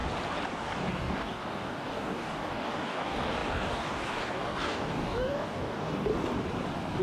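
Sea waves surging and breaking against rocks, with wind buffeting the microphone.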